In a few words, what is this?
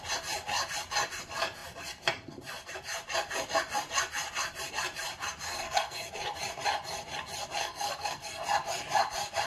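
hand file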